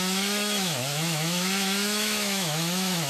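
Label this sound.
chainsaw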